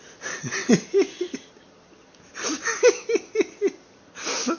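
A person laughing in three bouts, each starting with a breathy rush of air and breaking into a quick run of short 'ha' pulses.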